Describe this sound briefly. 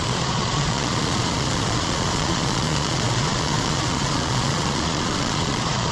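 Pitts aerobatic biplane's piston engine and propeller running steadily in aerobatic flight, with airflow rushing over a wing-mounted microphone.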